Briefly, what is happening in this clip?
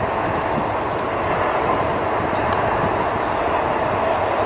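Double-stack container cars of a freight train rolling past: the steady rumble and rushing noise of steel wheels on the rails, with a few faint clicks.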